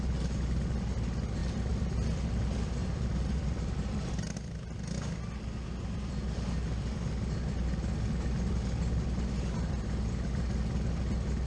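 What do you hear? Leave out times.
Briggs & Stratton LO206 single-cylinder four-stroke kart engines idling, loud and steady.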